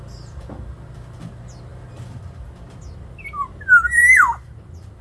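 Black-naped oriole (kepodang) giving one short, fluid whistled phrase about halfway through: a few quick notes, then a loud whistle that drops in pitch at the end.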